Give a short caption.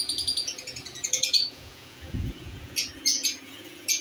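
Lovebirds chirping in a cage: a string of short, sharp, high chirps.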